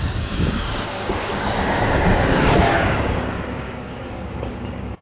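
Large coach bus passing close by on a highway. Its engine and tyre noise swells to a peak about two and a half seconds in, then fades as it moves away, and the sound cuts off suddenly near the end.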